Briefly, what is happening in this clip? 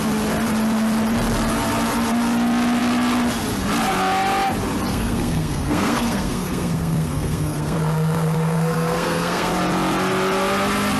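Onboard sound of a historic saloon racing car's two-litre four-cylinder engine driven hard on a lap. The revs climb and drop repeatedly through several gearchanges, and it comes off the throttle for corners, over loud wind and road noise.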